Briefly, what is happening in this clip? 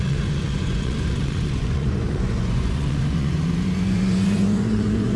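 Motorcycle engines running as a group of sport bikes rides through city traffic.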